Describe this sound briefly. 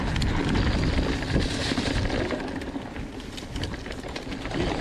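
Wind rushing over the camera microphone and mountain bike tyres rumbling over a dirt trail on a fast descent, with scattered clicks and knocks from the bike over bumps.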